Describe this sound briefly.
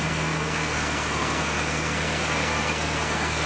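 Heavy diesel earthmoving machinery running steadily under load.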